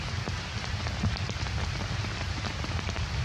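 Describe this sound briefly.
Steady heavy rain falling on leaf litter and wet ground, a dense patter of drops over a continuous hiss.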